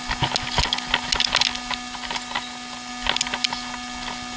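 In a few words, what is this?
mountain bike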